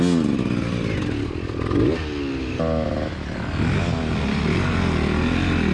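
Enduro dirt bike engines revving up and down in pitch, blipped and held under load on a steep dirt trail, with an occasional scrape or clatter.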